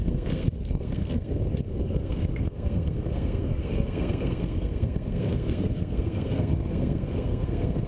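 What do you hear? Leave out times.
Loud, continuous wind rush buffeting a helmet-mounted camera's microphone as a downhill mountain bike descends a dirt trail at speed, with scattered knocks and rattles from the bike over the rough ground.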